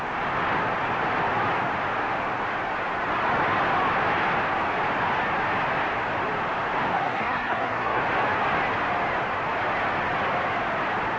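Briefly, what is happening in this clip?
Large boxing crowd in an open-air stadium cheering and yelling together.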